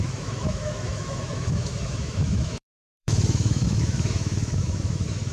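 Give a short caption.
Outdoor background noise.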